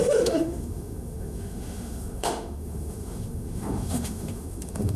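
A short burst of laughter, then a single sharp knock about two and a half seconds in, with faint rustling from bodies and plastic chairs moving.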